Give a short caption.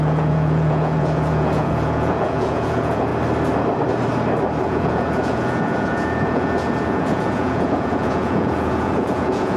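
Cabin sound of a KiHa 100 diesel railcar running on the line.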